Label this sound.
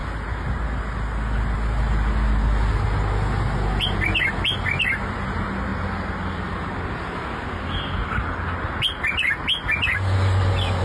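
bulbul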